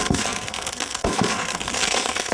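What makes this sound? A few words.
fireworks cake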